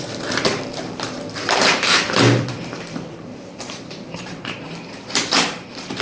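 Scissors snipping and rustling at the taped end of a paper-wrapped courier parcel, a run of short clicks and crackles, with one louder knock about two seconds in.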